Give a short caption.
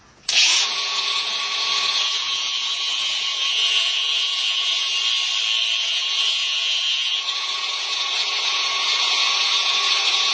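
A few light clicks.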